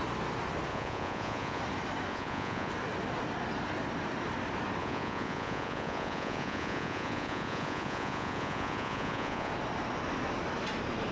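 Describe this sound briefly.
Lockheed C-130 Hercules' four turboprop engines on landing approach.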